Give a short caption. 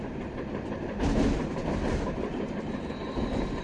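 Inside a BKM 802E tram in motion.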